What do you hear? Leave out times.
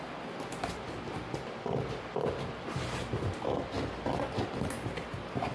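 Scissors cutting the packing tape on a cardboard shipping box while the box is handled.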